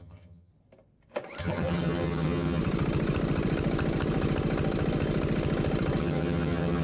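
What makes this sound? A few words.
diesel engine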